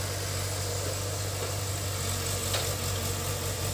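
Diesel engine of a JCB tracked excavator running steadily with a low, even hum while the machine digs mud.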